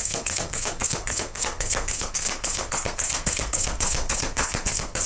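Tarot deck being shuffled hand to hand in an overhand shuffle: a rapid, even run of card snaps, several a second.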